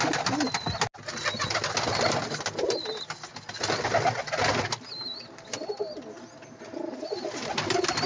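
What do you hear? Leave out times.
Domestic pigeons cooing over and over.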